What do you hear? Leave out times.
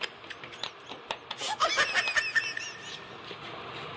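High-pitched laughter in two quick bursts.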